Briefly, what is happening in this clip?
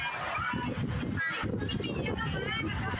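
Several women talking at once in lively overlapping chatter.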